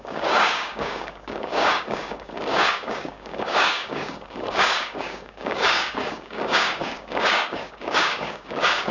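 Built-in foot pump of a Trekology Aluft UL140 inflatable sleeping mat being stamped on over and over to inflate it. Each press gives a rustling whoosh of nylon fabric and pushed air, about once a second.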